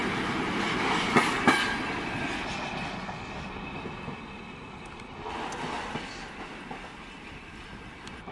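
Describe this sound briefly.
Container freight train's flat wagons rolling past close by, the wheels clacking over rail joints in a regular rhythm over a steady rumble.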